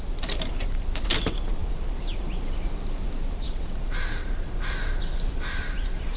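Crickets chirping steadily in the background, a rapid run of short high chirps, with a few soft rustles now and then.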